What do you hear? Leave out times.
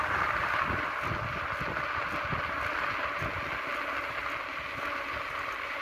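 Steady rolling noise of wheels on asphalt while descending a mountain road, with a hum that rises slowly in pitch and wind buffeting the microphone.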